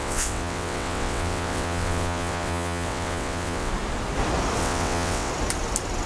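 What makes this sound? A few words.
ambient noise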